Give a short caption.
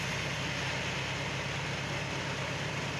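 Band sawmill running steadily and sawing albasia wood, with a constant low machine hum.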